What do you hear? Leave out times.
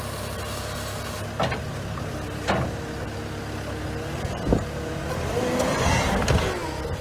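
Cat 299D2 compact track loader running, its diesel engine holding a steady pitch while the loader arms come down.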